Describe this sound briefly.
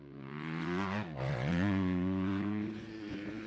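Suzuki RM-Z250 four-stroke dirt bike engine revving hard as it is ridden round a motocross track. The throttle is opened and shut again and again, so the pitch rises and falls.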